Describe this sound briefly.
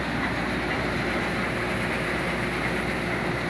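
VST Shakti MT 270 27 hp tractor engine running steadily at working speed, with the continuous loud mechanical noise of the attached implement it is driving.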